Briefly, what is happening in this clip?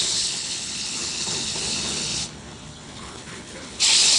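Electrostatic powder-coating gun spraying in short bursts, its compressed air hissing as powder is blown onto small metal parts. Four bursts.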